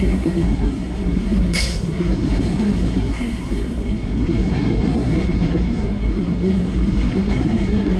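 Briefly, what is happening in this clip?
Freight cars of a manifest train rolling past: a steady, dense rumble of steel wheels on rail.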